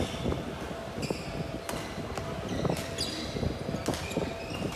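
Badminton rally: several sharp cracks of rackets striking the shuttlecock, one of them a jump smash about four seconds in, with court shoes squeaking on the floor between shots.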